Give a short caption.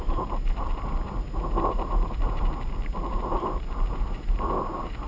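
Mountain bike rolling fast over a loose gravel dirt track, with irregular crunching and rattling surges as the tyres and frame take the bumps. A steady wind rumble runs on the microphone under it.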